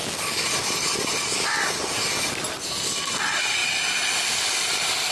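Steady sizzling hiss of rice batter poured onto a hot clay odu pan over a wood fire, setting in about halfway through, with a few bird calls before it.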